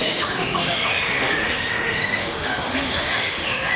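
Many caged white-rumped shamas singing at once: a dense, overlapping chorus of loud whistles, trills and chirps.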